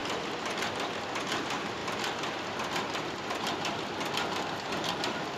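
YKHMI ZK-820-1 automatic hangtag-making machine running: a dense mechanical clatter of rapid, irregular clicks over a steady noisy wash.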